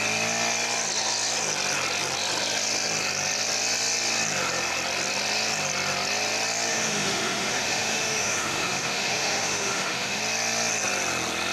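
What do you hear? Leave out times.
Brush cutter with a nylon line head running fast while mowing grass.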